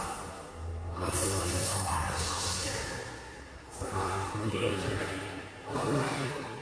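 Muffled, heavily processed dialogue from the anime being watched, in about four phrases with short pauses between them.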